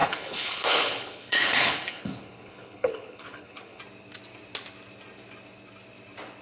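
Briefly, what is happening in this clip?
Hand tools working the bolts of a truck axle's drum-brake backing plate: a series of short metallic clanks and scrapes, some in quick pairs.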